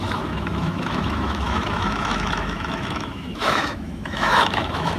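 Plastic toy bumper car pushed along a table by hand, its wheels and gears giving a steady rolling whirr. There are two short, louder rattles, about three and a half seconds in and again a second later.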